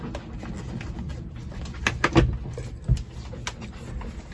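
Folding helm seat being folded up: several knocks between about two and four seconds in, the loudest about two and a half seconds in, over a low steady rumble.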